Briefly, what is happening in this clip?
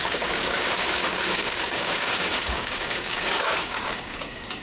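Crackling, crinkling noise of something being crumpled.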